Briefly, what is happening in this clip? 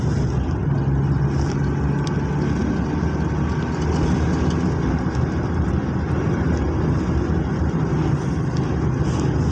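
Engine and road noise of a moving passenger jeepney heard from inside the crowded cabin: a steady low drone that shifts in pitch a few times as it changes speed.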